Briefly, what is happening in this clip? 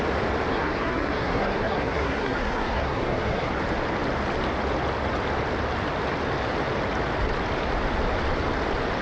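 River water flowing and rushing steadily, an even hiss of moving water with a low rumble underneath that swells and fades.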